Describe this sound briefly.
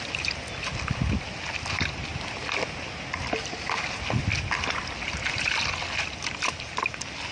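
Hands sloshing and squeezing shredded vegetables in a plastic bowl of water, with water splashing and dripping back in irregular bursts.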